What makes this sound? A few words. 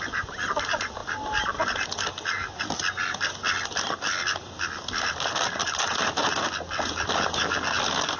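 feed pouring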